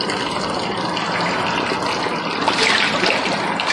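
Steady splashing trickle of water sprayed from a clip-on aerator pump into a plastic barrel of water, with a few small splashes from a dip net moving through the water about three seconds in.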